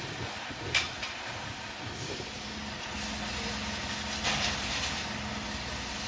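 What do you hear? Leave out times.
A truck-mounted crane's engine running steadily at idle, with scattered sharp metal clanks and knocks from work on a railcar being scrapped.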